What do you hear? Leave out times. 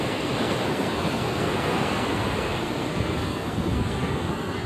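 Surf breaking and washing up a sandy beach in a steady, continuous rush, with wind buffeting the microphone.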